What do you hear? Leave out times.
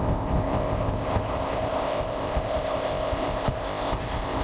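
Volvo FMX 460 truck's 13-litre six-cylinder diesel running at cruise through a broken, straight-piped exhaust, a loud steady drone with road and wind rumble.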